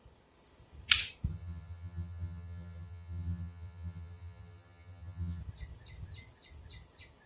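A single distant pistol shot, a sharp crack about half a second in: a .45 pistol fired down range. A faint low rumble lies under it, and near the end comes a faint quick series of ticks.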